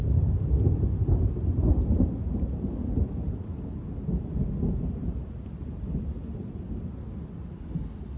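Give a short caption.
Thunder rumbling.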